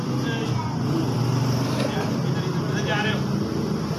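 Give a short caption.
Steady outdoor background noise with a low hum.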